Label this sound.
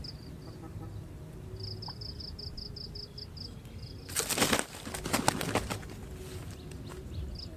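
bird wings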